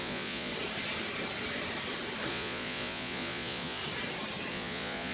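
A high, thin chirping at one steady pitch in quick, uneven pulses, starting about halfway through, over quiet room tone.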